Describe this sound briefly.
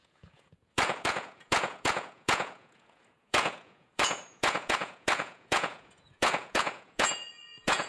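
A long string of pistol shots fired in fast pairs and runs during a practical-shooting stage.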